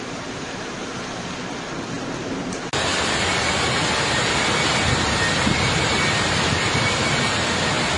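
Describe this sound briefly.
Heavy thunderstorm rain and wind in three stretches that cut abruptly from one to the next, each louder than the last.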